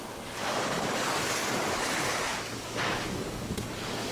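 Small waves washing onto a sandy beach, the surf noise swelling and fading a few times. A single sharp click sounds near the end.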